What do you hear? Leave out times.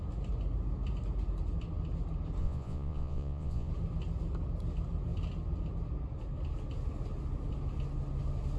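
Cabin noise aboard a double-decker bus under way: a low engine rumble with a steady hum that shifts in pitch now and then, and light creaks and rattles from the body.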